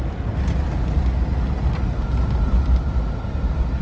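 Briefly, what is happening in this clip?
Steady low rumble of a vehicle driving on a dirt road, heard from inside the cab: engine and tyre noise with a few faint ticks.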